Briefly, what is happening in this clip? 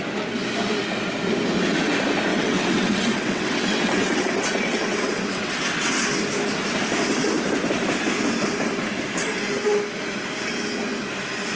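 Canadian Pacific freight train of covered hopper cars rolling past: a steady rumble and rattle of steel wheels on rail, with clickety-clack as the wheels cross rail joints.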